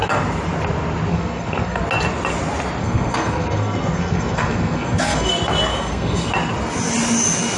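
Light metallic clicks and clinks of a brass can-tap valve and charging-hose fitting being handled and screwed onto a can of R134a refrigerant, about a dozen scattered taps over a steady low hum.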